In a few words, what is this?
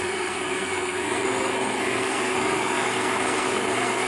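combine harvester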